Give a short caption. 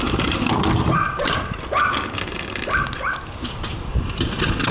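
Kick scooter wheels rolling on concrete.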